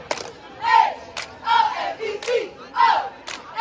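Cheerleading squad shouting a cheer in unison, several of the called syllables falling in pitch, with sharp hand claps about once a second.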